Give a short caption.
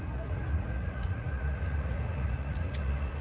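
A C-17 Globemaster III's four turbofan engines at takeoff power as it rolls down the runway and climbs out.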